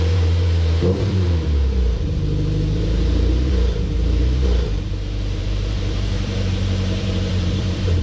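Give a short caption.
Nissan 240SX (S14) engine running through a freshly fitted HKS exhaust: a steady low idle.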